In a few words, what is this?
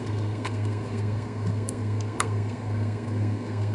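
slime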